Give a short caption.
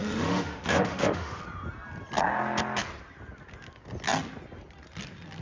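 Monster truck engine revving hard, its pitch sweeping up and down again and again with the throttle as the truck climbs over junk cars.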